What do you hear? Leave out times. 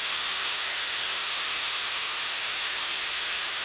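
Safety valve of No. 90, a 2-10-0 steam locomotive, lifting.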